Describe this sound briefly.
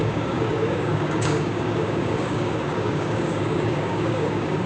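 Sweet potato slices frying in oil in a pan: a steady sizzle.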